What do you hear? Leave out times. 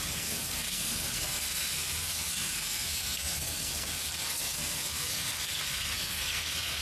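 Salmon fillet frying in oil in a pan, sizzling steadily, with several louder spurts of crackling as it is moved and turned with a wooden spatula.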